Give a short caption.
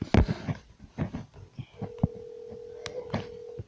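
Ringback tone of an outgoing phone call.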